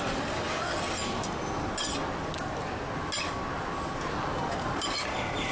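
Metal tongs and a metal scraper clinking and scraping against a steel crepe griddle while a crepe is folded: a handful of sharp clinks, about one every second or two, over steady background noise.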